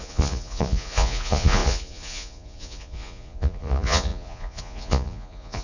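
Plastic shrink wrap crinkling as it is torn off a cardboard trading card hobby box, then the box handled and its lid lifted, with irregular crackles and knocks that are busiest in the first two seconds.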